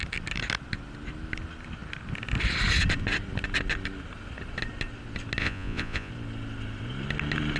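Small ATV engine running at low throttle as it rides past on a gravel trail, with a second off-road engine coming in near the end. Many sharp clicks and crackles run over the engine sound.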